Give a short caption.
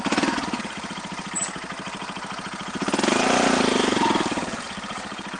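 Trail motorcycle engine running steadily at low revs.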